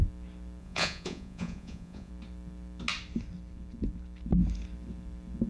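Plastic toy gun being clicked: a handful of scattered sharp clicks, with one louder thump about two-thirds of the way through. A steady electrical hum runs underneath.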